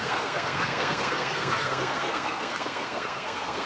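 Water trickling steadily into an aquaponics fish tank, kept flowing by the system's water pump.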